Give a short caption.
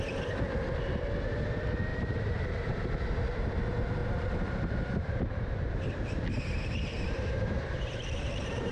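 Electric go-kart heard from onboard at racing speed: the electric motor's whine rises and falls in pitch as the kart speeds up and slows for corners, over a steady low rumble.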